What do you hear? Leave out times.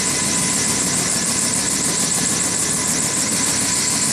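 Bell UH-1 Huey helicopter running on the ground: the steady high whine of its T53-K-13B turboshaft engine over several steady tones, with the two-blade main rotor turning in a fast, even beat.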